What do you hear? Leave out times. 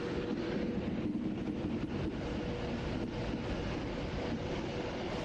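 A Class 390 Pendolino electric train running along the platform with a steady whine and wheel rumble.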